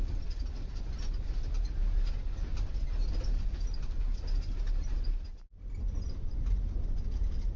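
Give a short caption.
Cabin noise inside a Force Traveller minibus on a rough unpaved road: a heavy low rumble with constant rattling and knocking from the body.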